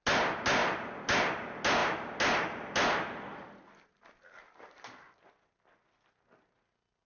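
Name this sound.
gunshot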